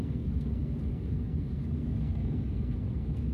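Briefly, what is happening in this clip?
Steady low rumble inside the cabin of an Embraer 190 airliner in flight on approach: its General Electric CF34-10E turbofan engines and the airflow over the fuselage, heard from a window seat.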